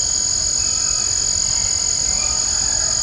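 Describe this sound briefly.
Rural ambience: insects trilling steadily at a high pitch.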